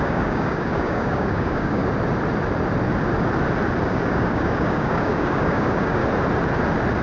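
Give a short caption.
Steady rushing of wind over the onboard camera's microphone on an RC L-39 Albatros jet in flight, with a faint high whine above it.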